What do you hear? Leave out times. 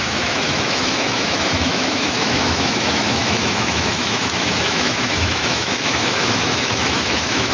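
Heavy rain pouring down steadily, with rainwater running across the street surface.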